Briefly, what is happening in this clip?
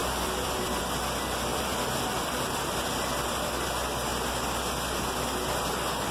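Waterfall pouring over rock into a pool: a steady, loud rush of falling water.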